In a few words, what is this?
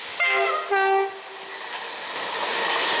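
train horn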